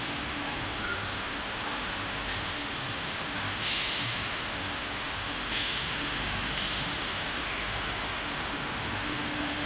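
Automatic filter assembly machine running: a steady hiss and low hum of machinery, broken by short, sharp bursts of compressed-air hiss about three and a half, five and a half and six and a half seconds in.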